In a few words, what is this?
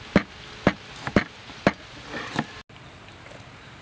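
mortar and pestle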